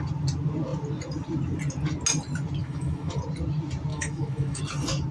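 Close-up eating sounds: chewing and lip smacks heard as scattered small clicks, with one sharper click a little over two seconds in.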